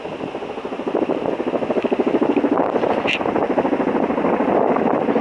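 A helicopter approaching, sounding like a big military one: its rotor blades make a fast, steady beating, a dozen or so pulses a second, that grows a little louder. A couple of sharp clicks come about halfway through.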